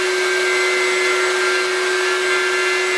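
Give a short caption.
CNC router's spindle motor running at steady high speed with a constant whine while its bit carves a relief into a wooden board.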